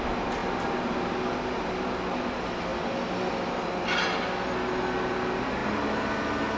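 Rail vehicle engine running steadily, with a brief hiss about four seconds in.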